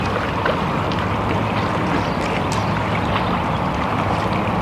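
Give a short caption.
Small waves lapping and slapping against a bass boat's hull, with small ticks, over a steady low hum from the bow-mounted electric trolling motor.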